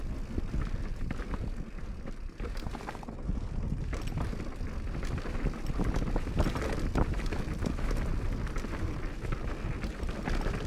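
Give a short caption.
Mountain bike descending a rough bike-park trail: wind buffeting the camera microphone and tyres rumbling over dirt and rock, with frequent rattles and knocks from the bike.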